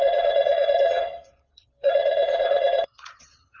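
A telephone ringing twice: one ring that fades out a little over a second in, then after a short pause a second ring that cuts off abruptly about three seconds in.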